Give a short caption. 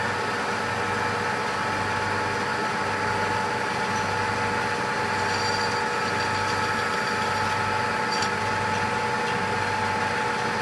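Metalworking lathe running steadily, spinning a steel tube supported in a plywood steady rest, with a steady multi-tone whine and a low, evenly repeating throb.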